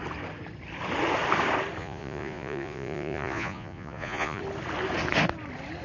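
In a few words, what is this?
water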